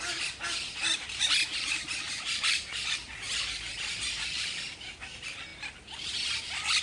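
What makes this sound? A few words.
parakeet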